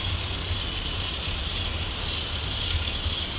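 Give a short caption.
LEGO Boost train running on plastic LEGO track.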